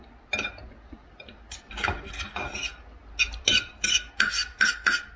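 Knife and fork scraping and clinking on a plate while cutting food: a few scattered strokes at first, then a quick run of short scrapes, about two or three a second, through the second half.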